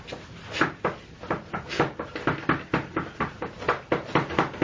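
A man's exaggerated heavy breathing: quick, sharp, rhythmic breaths through an open mouth that speed up to about four a second near the end.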